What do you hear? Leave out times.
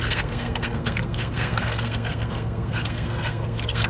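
Truck engine idling with a steady low hum, over which a paper cup-noodle lid and plastic seasoning packets crinkle and rustle in short bursts as they are handled.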